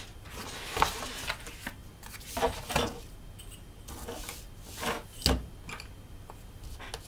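Paper and a grid paper pad being handled and laid on a tabletop: scattered rustling with light knocks, the sharpest about five and a half seconds in.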